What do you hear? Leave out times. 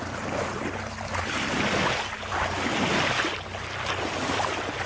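Boat motor running steadily at low speed.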